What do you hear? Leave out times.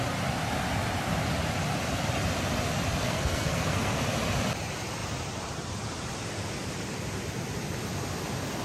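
Waterfall's water rushing steadily, heard across several spliced clips.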